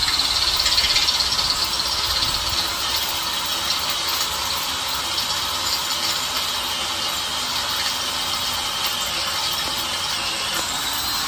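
DeWalt cordless drill boring steadily into a steel bolt, the bit cutting metal with a continuous high squeal and hiss.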